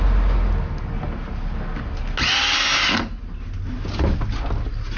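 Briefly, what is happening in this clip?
Workshop tool work on a brush cutter.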